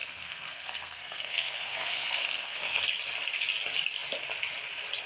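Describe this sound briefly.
Marinated chicken pieces sizzling and bubbling as they deep-fry in hot oil in a kadai, a dense steady crackling hiss.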